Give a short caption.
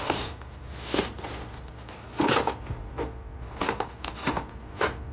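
Plastic wrapping on IKEA storage boxes being slit with a utility knife and pulled off, crinkling and tearing, with sharp clicks and knocks as the clear plastic boxes and their lids are handled on a cutting mat.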